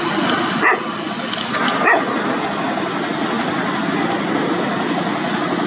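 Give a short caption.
Dogs barking in short single barks.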